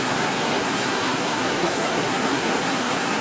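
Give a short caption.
A rocky mountain brook rushing and cascading over boulders in a steady, full rush.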